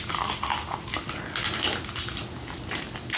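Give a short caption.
Close-miked eating of crispy fried chicken: crunching bites of the crust and chewing.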